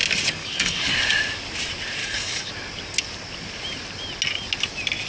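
Scattered sharp clicks and light knocks of handling on a plastic fishing kayak as a just-caught flounder and gear are moved about, with three faint short chirps near the middle.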